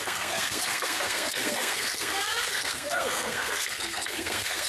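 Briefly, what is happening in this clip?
Runners wading through a knee-deep muddy stream, water splashing irregularly with each stride.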